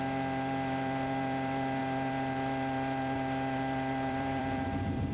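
Dust-storm blower running with a steady pitched drone over a rush of air, driving a simulated 60-mile-per-hour dust storm. Near the end the drone gives way to a rougher, gusting rush of wind.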